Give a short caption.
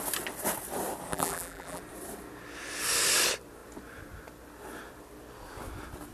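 Scuffling, tapping and knocking from rough play with a dog.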